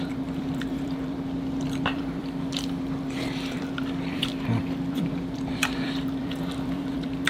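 Wet chewing, smacking and squishing as sauce-covered seafood and corn on the cob are bitten and eaten, with short sharp clicks now and then. A steady low hum runs underneath.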